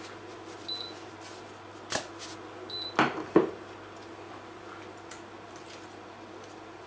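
A frying pan handled on a glass induction hob: a few knocks and clicks, the loudest two close together about three seconds in. Two short high beeps from the hob's touch controls, over a steady low hum.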